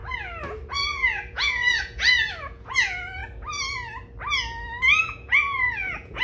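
One-week-old XL American Bully puppy crying: a string of short high cries, about two a second, each rising then falling in pitch. The newborn pup is fussing at being handled.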